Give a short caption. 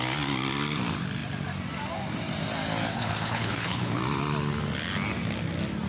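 Several 150 cc-class motocross dirt bikes racing past, their engines revving up and down as they pass and fade, over the chatter of a crowd.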